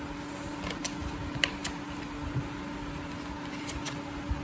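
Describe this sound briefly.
Wax crayons scratching on a colouring page and the paper sheet being shifted on a table, with a few light ticks. A steady low hum sits underneath.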